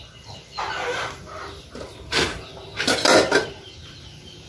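Metal cooking pots clanking as they are handled on a gas stove: a light clink a little over two seconds in and a louder clank about three seconds in.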